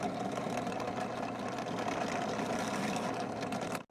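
Bench drill press running steadily, its 3/16-inch bit boring through a plastic knife sheath. The sound cuts off abruptly at the end.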